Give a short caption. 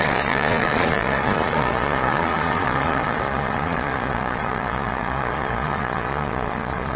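Electric passenger train running at speed.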